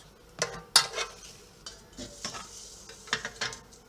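A fork clinking and scraping against a stainless steel bowl as raw eggs are beaten, with a run of sharp, irregular metallic clicks that ring briefly.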